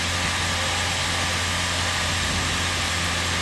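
Steady workshop background noise: a constant low hum under an even hiss, with no distinct knocks or events.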